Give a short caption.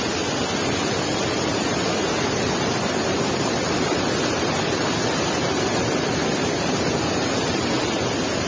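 Waterfall water pouring over a rock ledge, heard close up: a loud, steady rush of falling and splashing water.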